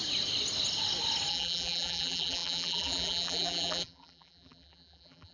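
Dense, steady, high-pitched chorus of insects with a fast pulsing, cutting off suddenly about three and a half seconds in, leaving only faint background sound.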